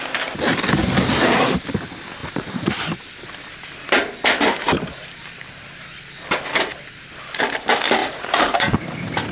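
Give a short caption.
Insects droning steadily at a high pitch.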